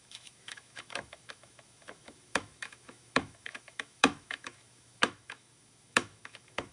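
Irregular clicks and taps on a plastic laundry basket, the louder ones about once a second with lighter clicks in between.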